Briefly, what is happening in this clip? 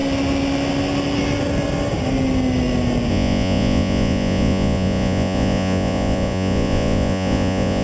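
Sport motorcycle engine running hard on a race track, heard from low on the front fork with wind and road noise.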